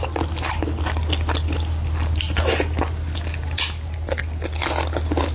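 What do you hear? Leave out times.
Close-miked chewing and wet mouth smacking of garri fufu and slimy ogbono soup eaten by hand, with fingers sucked into the mouth; many sharp crackling clicks go on throughout over a steady low hum.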